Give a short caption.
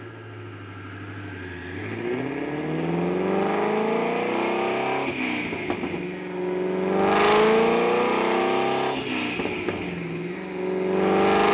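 Twin-turbocharged 5.2-litre flat-plane-crank V8 of a Shelby GT350 revving on a chassis dyno: after a quieter, steady pulsing stretch, the engine note climbs in pitch in three long rising runs with brief breaks between them, getting louder with each.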